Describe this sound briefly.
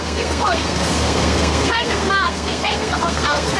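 Steady rush of wind and churning wake water on a tour boat under way, over the low drone of its engine, with a woman talking over the noise.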